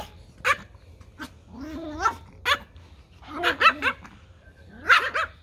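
Small Pomeranian dogs barking and yipping in short, high-pitched clusters, about a dozen barks overlapping in bursts every second or so.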